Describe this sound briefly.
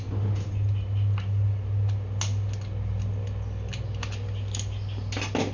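Sharp clicks and light knocks as the red plastic head and guard of a battery grass trimmer are handled on the bench, four or so scattered through.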